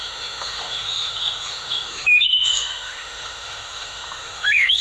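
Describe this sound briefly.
Eyebrowed thrush singing.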